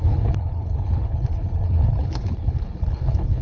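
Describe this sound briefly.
Mountain bike being ridden fast over a sandy forest trail, heard from a bike-mounted camera: heavy wind rumble on the microphone with irregular knocks and rattles from bumps.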